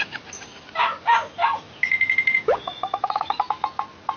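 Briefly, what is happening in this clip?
A string of short, high-pitched animal chirps and squeaks.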